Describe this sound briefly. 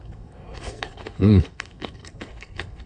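A person chewing a mouthful of Cantonese fried rice close to the microphone, a run of small irregular clicks.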